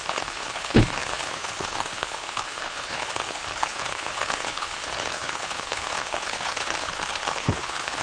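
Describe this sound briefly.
Steady rain falling, an even hiss of drops, with a few single louder knocks standing out from it.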